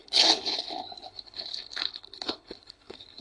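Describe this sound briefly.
Black plastic packaging being torn and pulled off a small cardboard box by hand: irregular crinkling and crackling with a few sharper rips.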